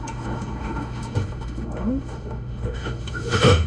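Water draining out of a plastic orchid pot full of soaked bark, trickling and dripping into a stainless-steel sink as the pot is tilted to let it drain. A single sharp knock about three and a half seconds in is the loudest sound.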